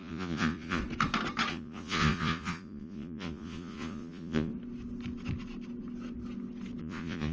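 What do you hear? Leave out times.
Carpet being trimmed along the wall edge with a blade: irregular scraping, crackling strokes as it cuts through the carpet backing, in several spells with short pauses between. A steady low hum runs underneath.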